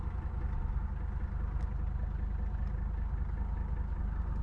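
Mercedes-Benz W123 300TD's OM617 five-cylinder diesel engine idling steadily, with an even, fast-pulsing run, heard from inside the cabin.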